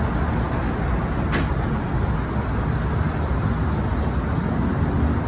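Steady rumble of road traffic, with one brief sharp click or chirp a little under one and a half seconds in.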